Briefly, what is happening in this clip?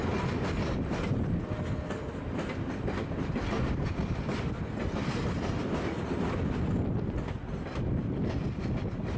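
Stainless-steel VIA Rail HEP passenger coaches of a departing train rolling over the station's switches, their wheels clattering over rail joints and frogs in an uneven clickety-clack.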